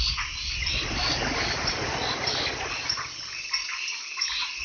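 Rainforest chorus of frogs and insects calling: many short chirps repeating high up, over a low rumble that fades about three seconds in.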